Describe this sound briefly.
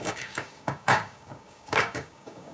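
Plastic K'nex pieces clicking and snapping together as they are handled and fitted.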